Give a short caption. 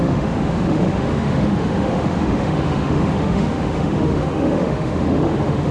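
Steady running noise of a BART train at speed, heard from inside the passenger car: wheels on rail with a low, even hum underneath.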